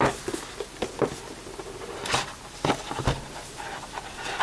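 Hands working at a tight-fitting CD album box: scattered light clicks, taps and scrapes of card and packaging, about eight in all, as the contents are worked out.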